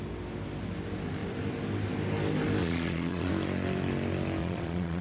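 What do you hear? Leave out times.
Boeing 737-800 flying over.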